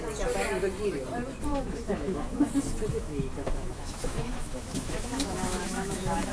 Soundscapes > Indoors
Audience taking seats before a theatre performance
Audience talking while taking their seats before a theatre performance. Indoors small venue. This a Greek audience but what they saying is hardly understandable. Its very difficult (and highly improble) to understand what they are saying even if you are a native speaker of Greek. So, this is very useful for use as a small crowd of any language. Recorded with a Tascam DR-05X portable mini recorder.
Audience, crowd, people, small-crowd, talking, voices